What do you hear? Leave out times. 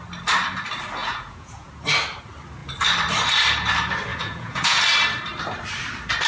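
Loaded barbell with iron plates clanking and rattling as it is brought down from overhead and set on the floor: five or so short metallic clanks.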